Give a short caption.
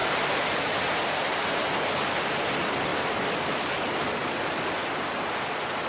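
Steady rushing wind noise from airflow over a camera mounted on the wing of a light aircraft in flight, with no distinct engine note standing out.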